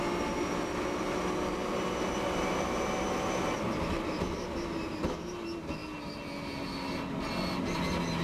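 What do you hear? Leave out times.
Nissan 370Z race car's 3.7-litre V6 at full throttle, heard from inside the car. It climbs in pitch through the gears.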